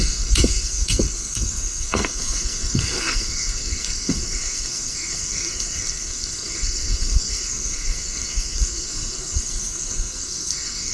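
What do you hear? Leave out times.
Steady high-pitched insect chorus.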